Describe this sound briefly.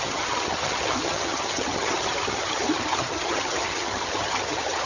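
Water flowing steadily like a stream.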